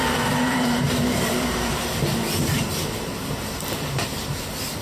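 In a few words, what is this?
mechanical hum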